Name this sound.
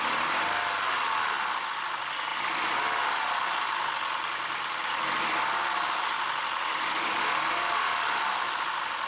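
car engine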